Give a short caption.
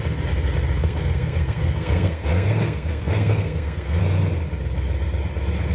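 Engine of a hot-rodded 1984 Chevy S10 pickup running loudly just after being started, its low rumble rising and falling unevenly.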